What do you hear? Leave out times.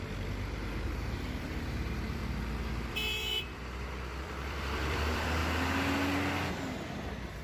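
Hino FG diesel truck driving past.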